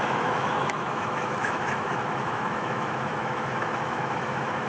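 Semi truck's diesel engine idling steadily.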